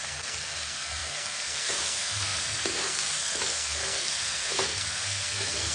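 Shallots, chillies and chopped tomatoes sizzling in hot oil in a non-stick wok while a wooden spatula stirs and scrapes through them. The sizzle is a steady hiss that grows a little louder about one and a half seconds in.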